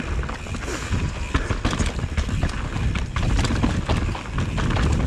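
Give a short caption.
Mountain bike riding down a rooty dirt trail: continuous tyre rumble over dirt, roots and rock with a dense run of knocks and rattles from the bike.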